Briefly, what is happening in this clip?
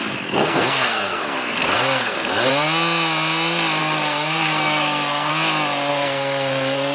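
STIHL gas chainsaw cutting through a tree trunk, its engine pitch sagging and wavering under load. A few times it drops off the throttle and revs back up between cuts.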